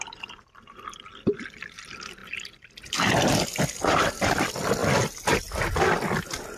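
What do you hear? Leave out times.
Spring water running from a pipe spout into a bottle, the pitch of the pouring rising as the bottle fills.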